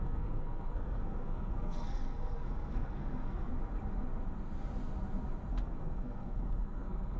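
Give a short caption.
Car driving at a steady speed, heard from inside the cabin: a continuous low rumble of engine and tyres on the road.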